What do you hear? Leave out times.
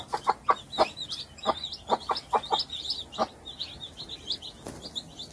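Mother hen clucking in runs of short, rapid clucks while her newly hatched chicks peep, high and thin, around her.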